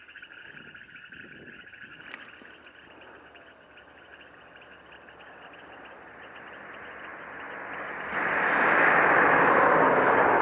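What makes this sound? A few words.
frogs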